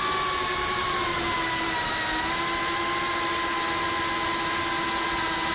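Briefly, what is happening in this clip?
FPV quadcopter's electric motors and propellers whining, picked up by its onboard camera.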